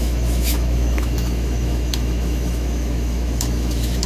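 Scattered faint clicks and light handling noises over a steady low hum.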